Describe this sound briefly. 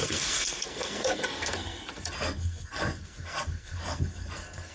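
Stainless steel cooking pot and lid clattering and knocking as they are handled.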